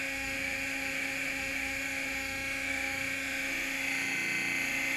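Small 6–9 V DC mini air pump, built into a syringe barrel, running steadily with an electric hum and a high whine while it blows up a balloon.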